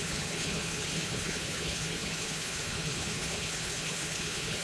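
Steady low hum with an even hiss, unchanging throughout: kitchen background noise while a gas burner heats a pan of meat.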